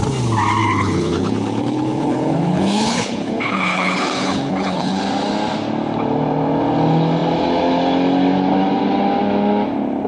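Cars launching hard from a standing start with tyre squeal. Engine pitch climbs steadily through each gear and breaks at the gear changes, and the sound eases off a little before the end.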